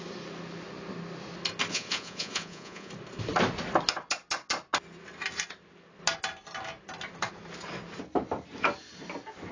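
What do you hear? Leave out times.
Metal parts and hand tools clinking and knocking on a workbench as a bike chain and sprocket assembly is fitted.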